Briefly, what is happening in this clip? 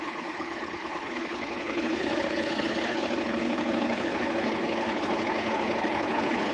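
Motorcycle engine running steadily as the bike rides along a gravel track, with wind and tyre noise.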